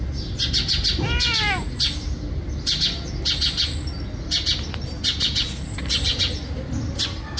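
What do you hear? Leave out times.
Small songbirds chirping: short, high chirps coming one after another, over a low steady background rumble.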